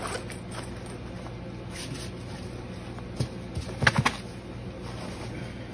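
Rustling of a soft bow case's fabric and mesh pockets as small stabilizers are packed into them. A few sharp clicks come in a quick cluster a little past the middle.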